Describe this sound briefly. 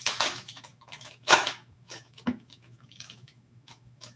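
Foil trading-card pack wrapper being torn open and crinkled by hand, in a few bursts of crackling with quieter gaps between.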